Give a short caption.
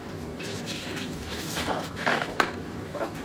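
A paper page of a spiral-bound coloring book being turned by hand.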